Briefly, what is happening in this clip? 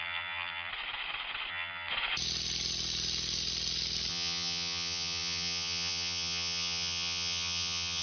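Stuart 10V single-cylinder model steam engine running fast: a steady hiss with a rapid, even beat from its exhaust.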